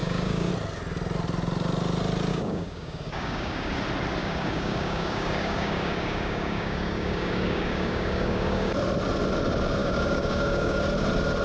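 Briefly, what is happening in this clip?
Motorcycle engine running under way, its pitch stepping up and down several times with throttle and gear changes.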